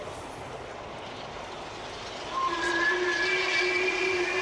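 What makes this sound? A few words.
steam train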